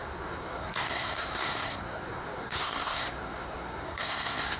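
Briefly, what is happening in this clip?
YARU MIG-250Y gasless (flux-core) MIG welder's arc crackling while fillet-welding square steel tube.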